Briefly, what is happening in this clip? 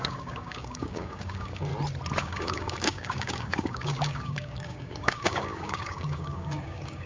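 Water and mud splashing and sloshing, with many sharp wet slaps and clicks, as hands work through shallow muddy water catching fish.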